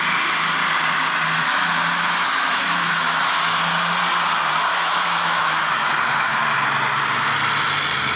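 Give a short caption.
Several Allison V12 aircraft engines of a free-class pulling tractor running at full throttle through a pull, a steady loud engine note that climbs slightly in pitch.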